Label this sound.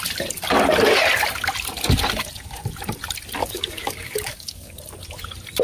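water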